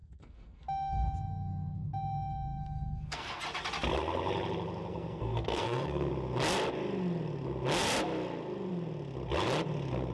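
Supercharged 6.2-litre HEMI V8 of a Dodge Challenger SRT Hellcat Redeye cold-starting with a push button: it catches about a second in and settles to idle under two long chime tones. From about three seconds the exhaust is heard directly at the rear, revved in about six quick blips, each rising and falling back to idle.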